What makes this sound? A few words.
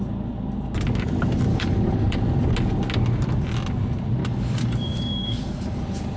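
car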